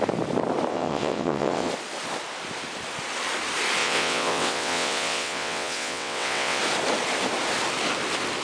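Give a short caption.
High-tide surf breaking and washing against a rock seawall, with wind buffeting the microphone.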